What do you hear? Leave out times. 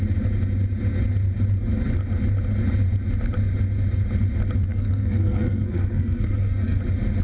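Steady low rumble of wind and road noise from a moving cross bike, even in level with no separate events.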